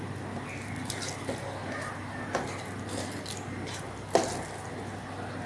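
Fingers mixing rice with hilsa fish curry on a steel plate: faint wet squishing with small scattered clicks and one sharper click about four seconds in. Near the end a small steel bowl clinks against the plate as curry is tipped out.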